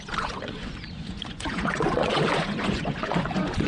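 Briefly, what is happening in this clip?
Double-bladed kayak paddle stroking through lake water, splashing and dripping on alternating sides.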